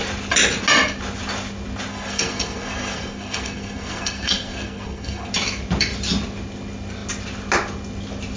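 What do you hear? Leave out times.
Knives and forks clinking and scraping on china plates as a meal is eaten, with several sharper clinks of plates being handled, over a faint steady hum.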